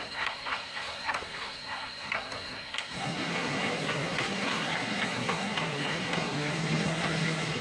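Rhythmic metallic clicking, about three clicks a second, as the 1/2-inch bolts holding the plow shoe bracket to the blade are loosened and removed. From about three seconds in, a steady low hum joins for about four seconds, then stops.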